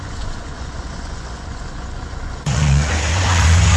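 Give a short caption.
A Volvo off-roader's engine running low.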